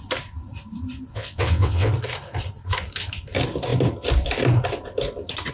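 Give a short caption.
Small screws being unscrewed and lifted out of the plastic bottom case of an ASUS X555 laptop: a string of light clicks, taps and scrapes of hands, screws and plastic.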